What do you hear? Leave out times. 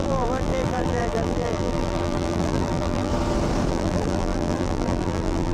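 Sport motorcycle engine held at high revs at speed, with a steady rush of wind noise.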